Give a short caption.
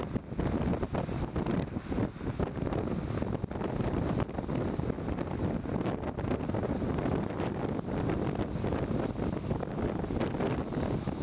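Gusty wind buffeting the microphone, loud and continuous, with sea surf beneath it.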